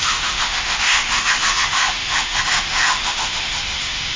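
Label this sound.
stylus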